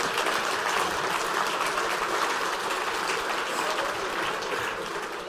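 Audience applauding, faint and even, fading out near the end.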